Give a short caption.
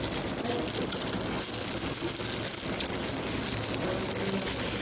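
Steady low background hum of a dining room, with a few faint soft crinkles of a plastic food-handling glove as a hand picks up fish and mango.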